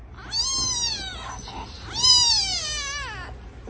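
Kitten about ten days old crying: two long, high-pitched mews, each rising and then falling in pitch, the second louder and longer, with a third starting at the very end.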